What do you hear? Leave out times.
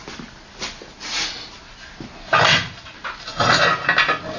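Large glazed ceramic sculpture being handled and shifted on a worktable: a series of knocks and thumps of ceramic against the table.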